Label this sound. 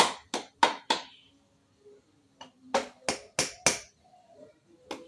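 knocking on engine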